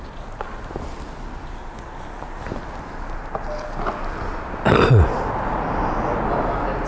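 A short, loud vocal sound from a person about four and a half seconds in, falling in pitch, like a grunt or burp. Around it, only faint background noise with a few small clicks.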